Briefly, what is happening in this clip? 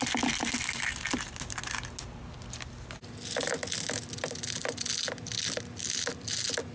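Small tumbled turquoise stones clattering and clicking as they are tipped from a small glass cup into a resin-filled pyramid mold.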